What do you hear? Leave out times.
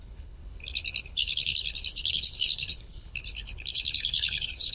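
European badger calls.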